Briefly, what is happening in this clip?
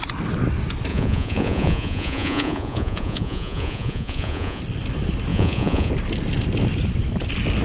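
Mountain bike rolling fast downhill on a dirt trail: wind buffeting the camera microphone over the rumble of the knobby Maxxis DHF tyres on dirt, with scattered clicks and rattles from the bike.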